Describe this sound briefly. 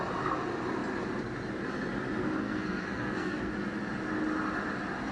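Steady rushing noise of a thunderstorm, even and unbroken throughout, with no distinct thunderclap.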